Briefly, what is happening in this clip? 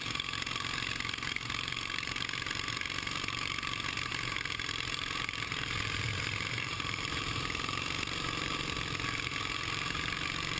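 Engine of a 1918 Indian racing motorcycle running hard at speed, heard from on board with wind noise.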